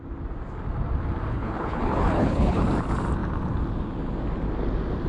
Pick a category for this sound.
Sound effects > Vehicles